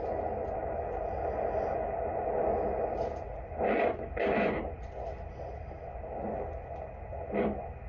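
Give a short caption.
Handheld fetal Doppler hissing through its small speaker as the probe searches the belly for the baby's heartbeat.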